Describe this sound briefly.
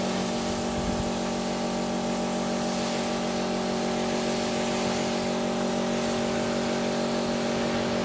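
Pressure washer running steadily: its motor and pump hum under the hiss of the high-pressure water jet striking a mud-caked car.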